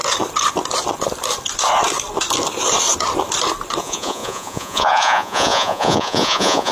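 A person eating close to a clip-on microphone: wet chewing and crackly crunching of kimchi and stir-fried noodles, with noisy slurps of noodles.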